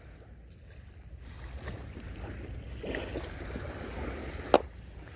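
Wind rumbling on the microphone over a soft wash of water from the shore, with one sharp click about three-quarters of the way through.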